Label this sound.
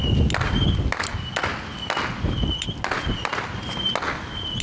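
lighter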